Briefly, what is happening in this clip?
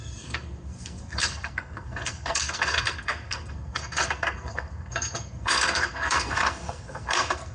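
A hitch carriage bolt on a fish wire clinking, rattling and scraping against the steel of a car's frame rail as it is fed through the access hole.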